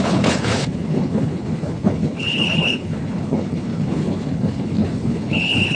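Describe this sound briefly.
Parade drum band of snare and bass drums playing a fast, dense beat.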